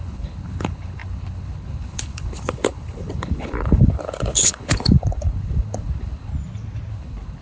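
Handling noise from a camera being set into a stand: scattered clicks, knocks and rubbing, loudest around the middle, over a low steady rumble.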